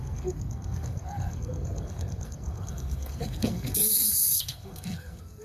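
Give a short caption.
Monkeys rummaging in plastic-wrapped biscuit packets: scattered crinkles and taps over a steady low background.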